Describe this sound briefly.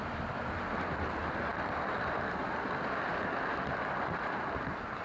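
Model train running on its track with the microphone riding aboard.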